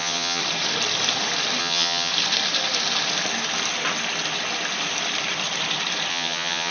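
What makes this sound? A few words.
frying food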